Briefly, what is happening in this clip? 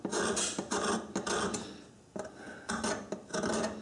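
A metal scriber scratching layout lines into a steel baking pan, with the steel rule clinking against the metal, while hole centres are marked out.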